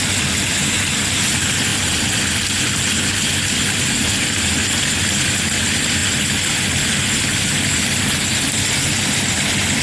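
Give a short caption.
Steady outdoor noise at a koi pond: an even hiss of water with a low hum underneath.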